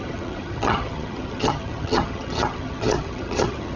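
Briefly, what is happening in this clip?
Kitchen knife chopping onion on a cutting board: about eleven sharp, unevenly spaced chops, cutting it very fine.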